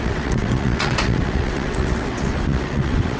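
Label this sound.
background noise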